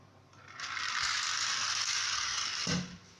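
A toy car made from an old computer mouse, its wheels and geared drive whirring steadily on a tile floor for about two seconds, starting about half a second in and ending with one sharp knock.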